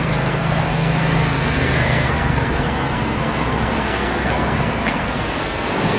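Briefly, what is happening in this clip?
Steady city road traffic noise.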